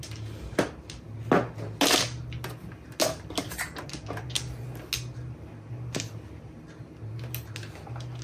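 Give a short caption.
Mahjong tiles clacking on the table as players draw and discard: irregular sharp clicks, a few much louder than the rest, bunched in a couple of quick runs.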